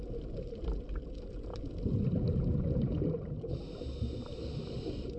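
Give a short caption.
Scuba regulator breathing heard underwater over a steady low rumble.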